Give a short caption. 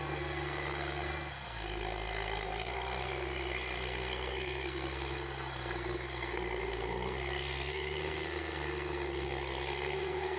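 CAT Challenger MT765B rubber-tracked tractor's diesel engine running steadily under load while pulling a Lemken Rubin 9 disc harrow through stubble. The engine note shifts pitch a couple of times, with a short rise about a quarter of a minute in.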